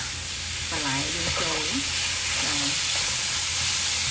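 Ground meat sizzling steadily as it fries in a hot nonstick wok, stirred around with a spatula.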